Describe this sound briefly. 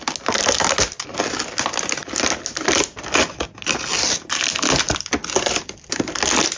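Toy packaging being torn open and crinkled by hand.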